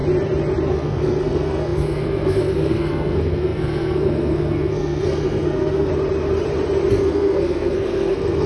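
Blue-roll paper towel production machinery running, with a log saw cutting logs of blue paper towel: a steady mechanical drone with a constant low hum.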